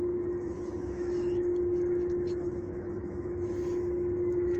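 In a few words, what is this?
hum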